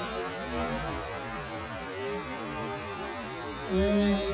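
Several 1:10 electric RC touring cars racing together, their motors whining, each pitch rising and falling as the cars accelerate and brake, so the whines overlap and cross. Near the end a louder, steadier pitched sound comes in on top.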